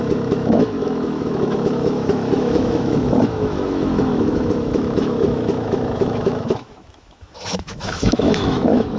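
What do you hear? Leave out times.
2014 KTM 300 XC-W two-stroke dirt bike engine running at low, steady revs as the bike rolls down rough trail, with knocks and rattles from the bumps.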